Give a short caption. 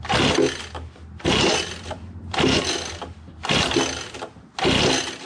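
Echo PB-2100 leaf blower's small two-stroke engine cranked by its recoil pull-starter.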